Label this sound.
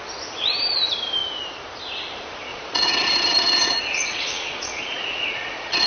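telephone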